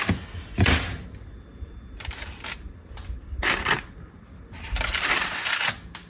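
Metal baking sheet set down on a glass cooktop with a sharp clack about half a second in, then several short rustles and light scrapes as an oven-mitted hand shifts the parchment paper and biscuits on the tray.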